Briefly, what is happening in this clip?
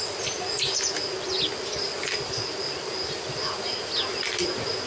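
Ambient insect chorus: a steady high pulsing trill with scattered faint clicks.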